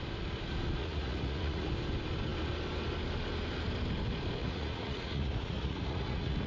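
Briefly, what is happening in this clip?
Honda Super Cub C50's small 49 cc four-stroke single-cylinder engine running under way, its pitch rising and falling several times as the throttle is opened and eased off.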